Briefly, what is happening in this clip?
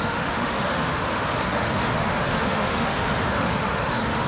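Steady wash of surf on a beach.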